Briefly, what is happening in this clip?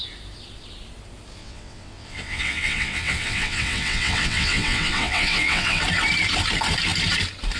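Eggs and powdered sugar being beaten by hand in a glass bowl.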